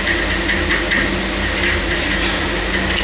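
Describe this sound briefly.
Whiteboard marker writing on a whiteboard: faint, irregular small squeaks and taps of the felt tip on the board, over a steady low room hum.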